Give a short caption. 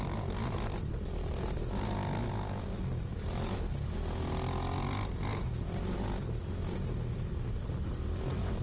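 Sidecar outfit's motorcycle engine running hard over rough grass.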